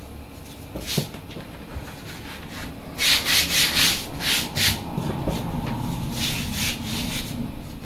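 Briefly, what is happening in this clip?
Hands and a wooden rolling pin working folded, laminated croissant dough on a floured bench.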